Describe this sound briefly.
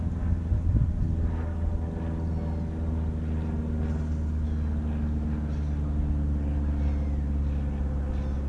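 A steady engine drone.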